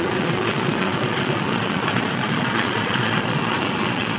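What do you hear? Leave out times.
Small steel-wheeled rail carts carrying strings of ribbon rail rolling steadily past on the track: a continuous rumble with a faint thin squeal.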